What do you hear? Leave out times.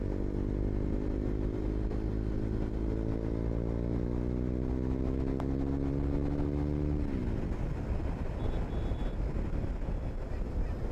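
KTM Duke 390's single-cylinder engine pulling hard through its stock exhaust, heard from the saddle.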